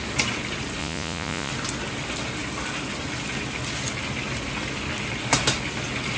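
Hot oil sizzling as batter-coated chicken drumettes deep-fry in a wok, over a steady low rumble from the wok range. A few sharp ticks, the loudest two close together near the end.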